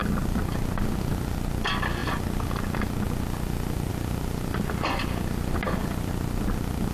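Rummaging through rubbish in a dumpster: scattered light clicks and rustles, with a few louder crinkling knocks.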